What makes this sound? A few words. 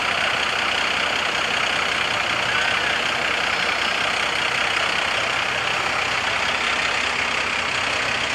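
military truck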